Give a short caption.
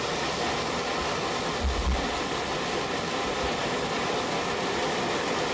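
Lesli Essentials 'El Diablo' ground firework fountain spraying sparks with a continuous loud rushing hiss.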